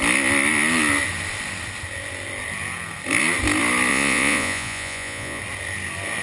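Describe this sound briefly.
Motocross bike engine heard from the rider's helmet, revving up and down in repeated surges as it accelerates, shifts and backs off through the lap, with a few sharp knocks along the way.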